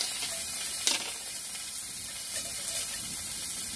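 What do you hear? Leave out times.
Beef sizzling on a mini griddle set on a wood stove: a steady frying hiss with a few sharp pops.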